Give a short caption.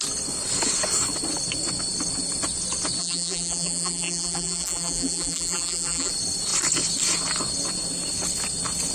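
Close-up eating sounds: chewing, mouth smacks and fingers mixing rice on a banana leaf, as scattered soft clicks. Beneath them runs a steady, high-pitched insect drone.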